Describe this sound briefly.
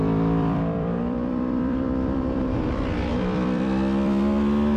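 Kawasaki Ninja 400 parallel-twin engine under race throttle, climbing in pitch and dropping sharply at a string of quick upshifts.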